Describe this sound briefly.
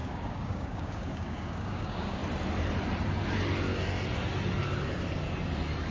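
Street traffic: engines running steadily.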